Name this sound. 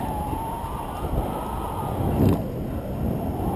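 wind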